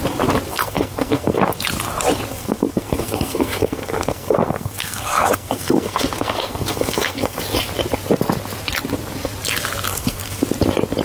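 Close-miked eating sounds of a woman taking spoonfuls of chocolate cake: biting and chewing with many sharp, irregular clicks and smacks.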